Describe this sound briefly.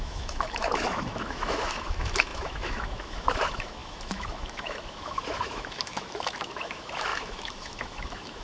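Kayak paddle strokes dipping and splashing in the water, with wind gusting on the microphone as low rumbles.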